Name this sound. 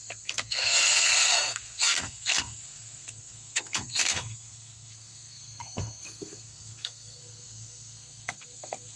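string trimmer engine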